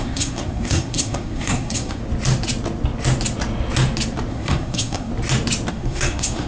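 Magic: The Gathering cards being flicked one at a time from hand to hand while searching through a deck, a soft click about three or four times a second.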